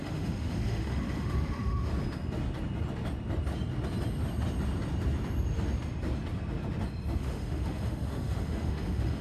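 New York City Subway R160 train running past on elevated track, a steady loud rumble of wheels on rail, with thin high-pitched wheel squeals coming and going.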